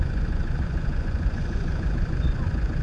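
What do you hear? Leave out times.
Road traffic: a motor vehicle's engine idling close by, a steady low rumble.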